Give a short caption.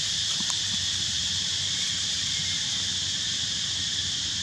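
Steady high-pitched insect chorus buzzing without a break, with a few faint clicks and rustles.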